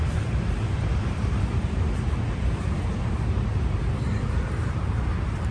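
Steady outdoor rumble and hiss of wind buffeting the phone's microphone, heaviest in the low end, with no barks or other distinct sounds.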